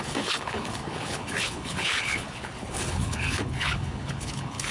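Hard-soled dress shoes scuffing, scraping and tapping irregularly on concrete as a person steps out of a car and slides into a split.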